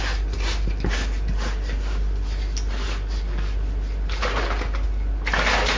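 Protein shake of milk, powder and oil sloshing in a plastic shaker bottle shaken hard by hand, in a steady rhythm of strokes. The shaking grows much louder and faster about four and a half seconds in.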